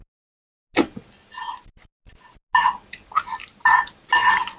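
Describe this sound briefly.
Close-miked chewing and wet mouth sounds of a person eating stew, coming in short irregular bursts.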